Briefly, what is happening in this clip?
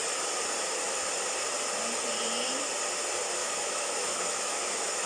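Hair dryer running steadily at a constant blow.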